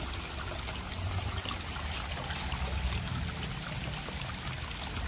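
Water trickling steadily in a small stream, with a thin, steady high-pitched tone above it.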